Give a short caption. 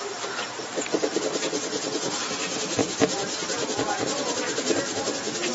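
Wax crayon scribbling back and forth on paper in a rapid run of faint, scratchy strokes. Red is being layered over blue so that the wax blends into violet.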